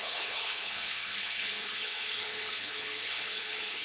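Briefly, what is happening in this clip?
Align T-Rex 250 electric RC helicopter in a scale Mi-24 Hind fuselage flying: the steady high-pitched whine of its motor and the buzz of the spinning rotors.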